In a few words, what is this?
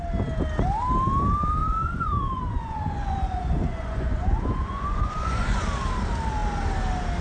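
siren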